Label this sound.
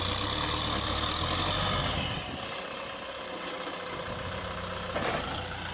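tractor engine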